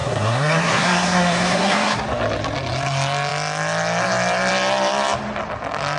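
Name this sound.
rotary engine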